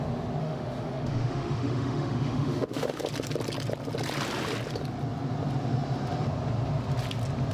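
Steady low roar of a commercial kitchen's gas burner and exhaust fan. It breaks off briefly about two and a half seconds in. A short rushing hiss follows a little later, and chopped vegetables are tipped into a large pot near the end.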